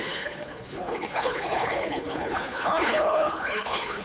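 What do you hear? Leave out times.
Several people chattering at once in a large room, their voices overlapping with no clear words.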